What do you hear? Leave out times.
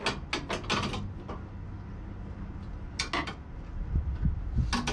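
Hand tools clinking and knocking against the metal mounting hardware of a motorcycle's rear fender and tour-pack bracket. The taps are scattered.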